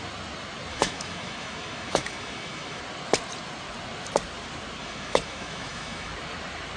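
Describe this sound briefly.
A rock striking the top of a bamboo stake, driving it into a streambed.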